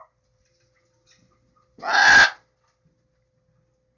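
Blue-and-gold macaw giving one loud, harsh squawk about two seconds in, lasting about half a second.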